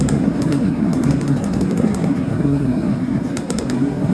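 Rapid clicking of TV remote-control buttons pressed in quick runs: a few presses at the start, a fast run of about ten in the middle, and four near the end, over a steady low hum.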